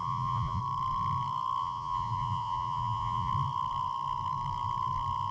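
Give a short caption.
Shortwave radio receiving electromagnetic interference from a household appliance's DC motor, carried through the house wiring: a loud, steady high whine over a rough low buzz.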